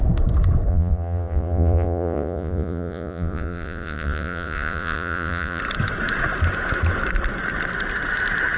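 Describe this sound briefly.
Underwater ambience picked up by a snorkeler's camera: low rumbling and sloshing of moving water.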